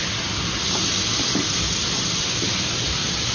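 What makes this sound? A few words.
sizzling butter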